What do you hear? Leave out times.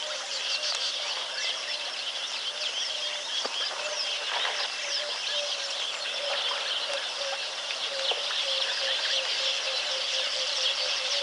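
Dense chorus of wild birds at a waterhole: many overlapping chirps and calls.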